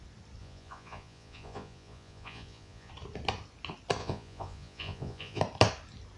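Dog gnawing on a bone: irregular clicks and crunches of teeth on bone. They are sparse at first, then come thicker and louder from about halfway, with the loudest crunch near the end.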